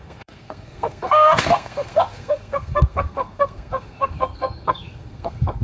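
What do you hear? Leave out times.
Wild chicken clucking and squawking: a few separate calls early on.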